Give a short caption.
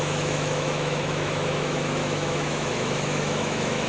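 Steady mechanical hum with a constant hiss, holding a few low droning tones.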